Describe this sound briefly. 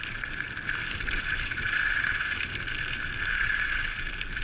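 Full-suspension mountain bike rolling over wet dirt track and lane: steady tyre rumble and wind on the microphone, with a few sharp knocks from bumps.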